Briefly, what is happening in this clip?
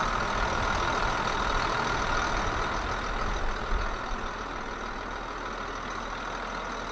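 John Deere 8760 tractor's 10.1 L six-cylinder turbocharged diesel engine idling steadily, close up, with a steady high whine over the engine sound.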